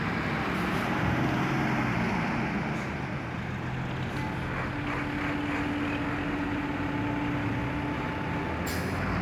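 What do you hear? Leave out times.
Large trucks driving slowly past one after another with their engines running.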